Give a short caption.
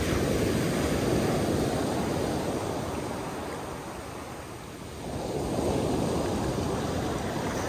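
Sea waves coming in and drawing back, rising and falling in about five slow surges.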